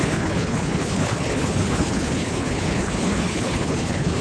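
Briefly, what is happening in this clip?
Fast-flowing river water rushing in a loud, steady, unbroken wash of noise.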